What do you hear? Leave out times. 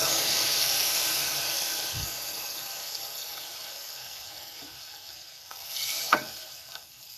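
Milk poured into a pan of hot, butter-roasted vermicelli.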